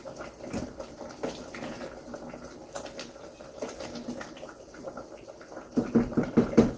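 Wooden spoon stirring a thick mung bean and coconut milk stew in a steel saucepan, with soft sloshing and occasional light clicks. About six seconds in, the stirring turns into a quick run of knocks and scrapes against the pot.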